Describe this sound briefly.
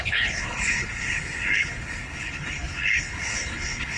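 Mallard ducks quacking.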